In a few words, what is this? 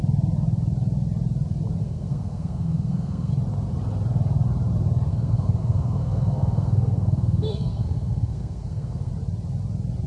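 vehicle engine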